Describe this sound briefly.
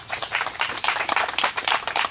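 A small group of people applauding, with many hand claps at an uneven pace.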